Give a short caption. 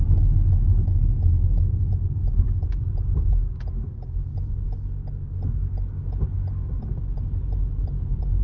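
Toyota Crown Athlete hybrid heard from inside the cabin.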